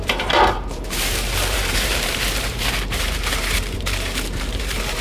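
Aluminium foil crinkling and rustling as hands fold and press it around a stuffed pumpkin, loudest about half a second in.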